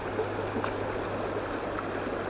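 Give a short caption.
Shallow, stony stream rushing steadily over rocks around the wader.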